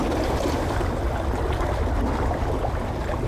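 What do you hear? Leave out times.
Steady rushing water-and-wind noise with a low rumble.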